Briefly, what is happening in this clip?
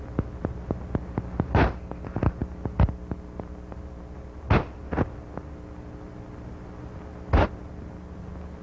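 Irregular sharp knocks and clacks of long-handled digging tools striking gravel and stones as diamond miners work the ground, sometimes single and sometimes several in quick succession, over a steady low hum.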